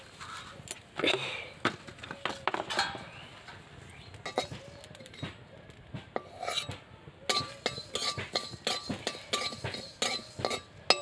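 Metal spatula scraping and clinking against an iron kadai as coriander seeds are dry-roasted and stirred, in many irregular strokes.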